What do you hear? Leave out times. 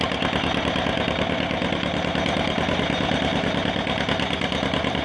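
1938 John Deere A's two-cylinder engine running steadily, its exhaust beating in a rapid, even pulse.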